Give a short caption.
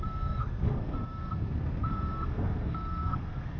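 Heavy diesel engine running steadily.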